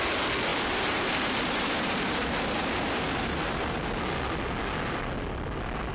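Jet engines of an Airbus A330 at takeoff thrust as it lifts off and climbs away: a loud, steady rush of noise over a deep rumble. The hiss fades from about five seconds in, leaving a duller rumble as the airliner draws away.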